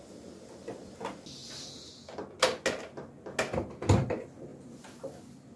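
Front-loading washing machine door being unlatched and pulled open: a run of sharp clicks and knocks from the latch and door over a couple of seconds, the loudest knock about four seconds in.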